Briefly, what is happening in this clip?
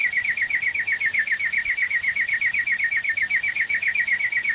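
European greenfinch singing one long, very rapid trill held at the same pitch.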